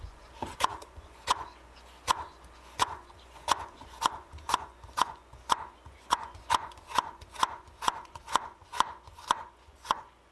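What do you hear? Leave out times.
Kitchen knife chopping cucumber on a wooden cutting board.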